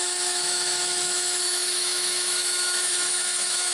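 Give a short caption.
Proxxon milling spindle on a homemade gantry CNC router running with a steady whine as its bit routes into a wooden board.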